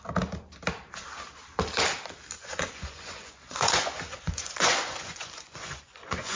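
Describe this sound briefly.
A cardboard shipping box being cut open and handled: a blade is drawn along its packing tape, the cardboard scrapes and rustles, and irregular knocks and thuds sound on the box.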